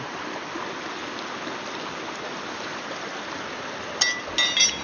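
Steady rush of a flowing stream, with a short burst of sharp clicks about four seconds in.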